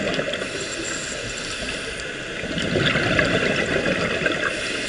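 Scuba exhalation bubbles from a regulator, heard underwater: a surge of bubbling at the start and another about three seconds in, in time with a diver's breathing.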